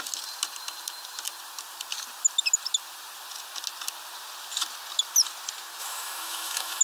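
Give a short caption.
Irregular light taps and clicks at a plastic bird-feeder tray, many in quick runs.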